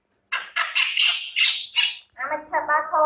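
Baby macaque screeching: a short call at the start, then a loud, harsh run of rapid high-pitched calls about half a second in. A woman's voice follows near the end.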